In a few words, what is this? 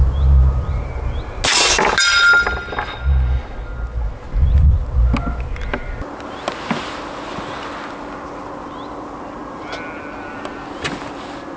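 air rifle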